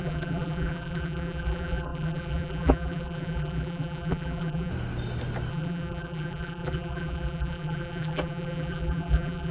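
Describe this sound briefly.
Steady low machinery hum, with a few faint clicks of pliers and wires being worked inside the electrical panel.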